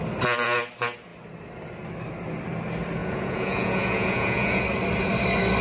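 Truck horn giving two toots: the first about half a second long, the second very brief. Then a truck engine running and growing steadily louder over the next few seconds, joined by a steady high whine.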